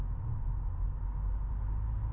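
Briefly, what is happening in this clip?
Car driving, with a steady low rumble from the engine and road.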